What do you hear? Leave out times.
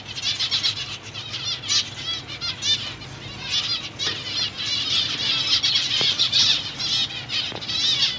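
A flock of zebra finches chattering non-stop in an aviary: a dense, busy mix of short high calls, with a steady low hum underneath.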